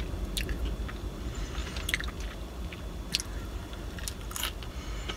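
A person chewing and eating loaded curly cheese fries close to the microphone, with scattered short mouth clicks over a faint low hum.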